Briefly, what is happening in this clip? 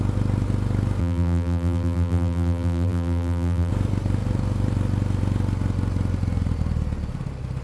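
Kawasaki W1 Special's vertical-twin engine and exhaust under way, at steady cruising.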